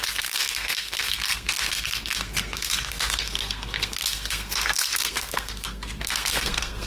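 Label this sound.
candy wrapper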